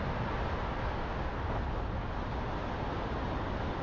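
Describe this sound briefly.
Car driving on city streets.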